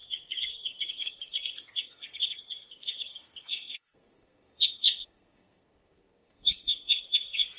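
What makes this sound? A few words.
bird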